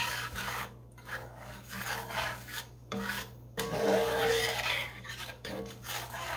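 Utensil scraping and stirring gravy in a skillet as the flour roux thickens: a rasping stroke repeated four or five times with short pauses between.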